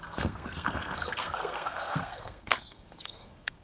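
Water splashing as an arrow-shot fish is hauled through the water on a bowfishing line to the boat, with a few sharp knocks; it dies away near the end.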